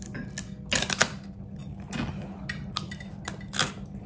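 Crispy roast-pork (lechon) skin being bitten and chewed close to the microphone: a run of sharp crunches, loudest about a second in, with single crunches near the middle and the end.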